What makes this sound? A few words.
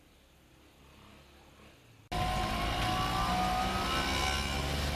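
street traffic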